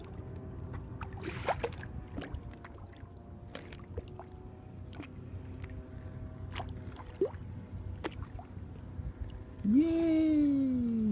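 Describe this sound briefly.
Kayak paddle working through water weeds, water trickling and sloshing off the blade, with scattered light knocks against the plastic hull.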